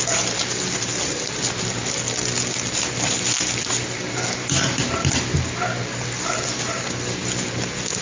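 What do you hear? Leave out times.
Plastic bubble wrap crinkling and rustling as it is cut with scissors and pulled off a small package by hand, with irregular sharp crackles.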